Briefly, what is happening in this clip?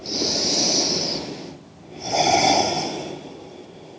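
A woman's soft, slow breathing.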